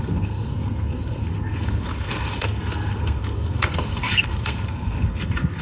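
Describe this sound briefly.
Scattered light clicks and rustles of hands handling things, over a steady low background rumble.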